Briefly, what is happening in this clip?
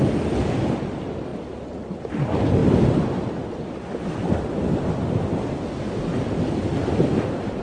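Choppy sea water rushing and splashing past the hull of a moving boat, with wind buffeting the microphone.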